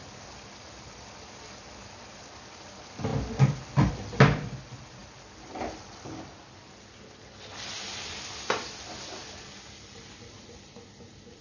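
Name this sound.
sizzling pot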